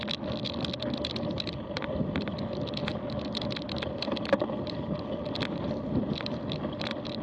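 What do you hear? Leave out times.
Mountain bike rolling over a rutted dirt-and-gravel track, heard from a camera riding on the bike: steady tyre rumble with a low hum, broken by frequent sharp clicks and rattles as the bike jolts over stones and ruts.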